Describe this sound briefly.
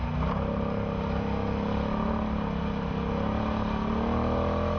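Can-Am Outlander X MR 850 ATV's V-twin engine through a Yoshimura slip-on exhaust, under way with the throttle opened and closed again and again, so its pitch keeps rising and falling.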